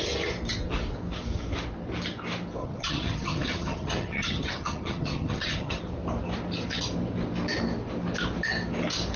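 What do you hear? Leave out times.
Metal spoons and chopsticks clicking and scraping against ceramic and stainless-steel bowls in irregular, scattered taps, with eating noises as spoonfuls of cold soup are taken.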